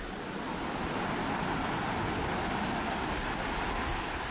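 Waves washing onto the beach: a rushing surf that swells about a second in and eases off near the end.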